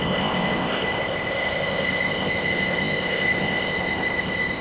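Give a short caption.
London Overground Class 378 electric train running past and away, its wheels giving a steady high-pitched squeal over the running noise.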